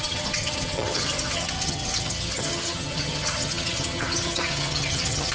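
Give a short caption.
Sliced shallots sizzling and crackling in hot oil in a wok while a spatula stirs and scrapes them around the pan. They are being sautéed until they just begin to wilt.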